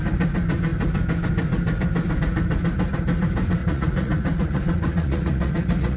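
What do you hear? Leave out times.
Steam traction engine running with a steady low rumble.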